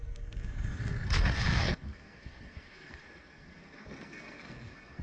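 Wind rushing over a GoPro's microphone as a cliff jumper falls, then a loud splash into the ocean about a second in that cuts off abruptly, followed by a quieter steady rush of water.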